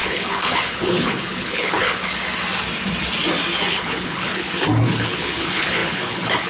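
Potatoes in thick tomato-onion gravy sizzling gently in a nonstick pan while a steel spoon stirs them, with a few sharp clicks of the spoon against the pan and one louder thump a little past the middle.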